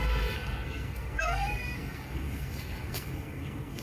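A cat meowing: a drawn-out call that fades out in the first half second, then one short meow about one and a half seconds in that drops sharply in pitch.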